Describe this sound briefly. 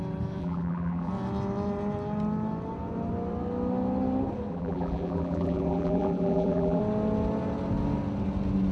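BMW E36 M3's straight-six engine heard from inside the cabin, its revs climbing and falling again and again.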